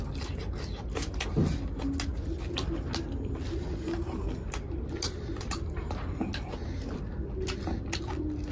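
Close-miked wet mouth sounds of someone eating curry by hand: irregular smacking clicks from chewing and licking gravy off the fingers, under a soft low wavering hum from the eater.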